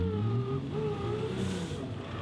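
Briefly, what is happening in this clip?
Competition 4WD's engine revving under load as it is winched out of a mud hole, its pitch rising and falling as the throttle is worked.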